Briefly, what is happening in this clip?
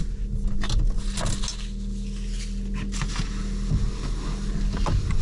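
Rustling, knocks and scrapes of gear being handled in a small camper's doorway, over a steady low hum.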